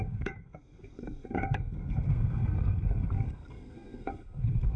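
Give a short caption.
Scuba diver breathing through a regulator underwater.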